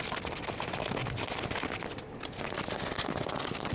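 Laminated cotton fabric crinkling and rustling as it is bunched by hand along a gathering stitch: a dense run of small irregular crackles, with a short lull a little past halfway.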